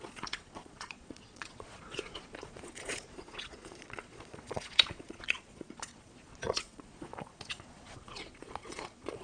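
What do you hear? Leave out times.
Close-up biting and chewing of crispy tempura-battered fried chicken wings: irregular crunches of the fried batter with mouth chewing between them, a few crunches much sharper than the rest.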